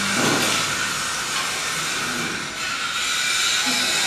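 Steady hiss that carries on unchanged throughout, with faint low voices under it near the start and around the middle.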